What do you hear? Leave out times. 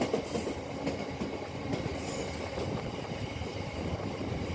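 Freight train of box wagons passing close at speed: a steady rumble with rapid clatter of wheels over the rail joints.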